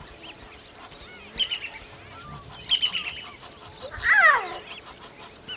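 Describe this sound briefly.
Birds calling in the bush: scattered short chirps and a brief whistle.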